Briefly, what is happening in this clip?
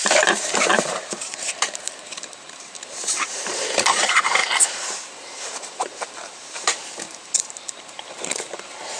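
Brass Yale 50 mm padlocks and their keys being handled.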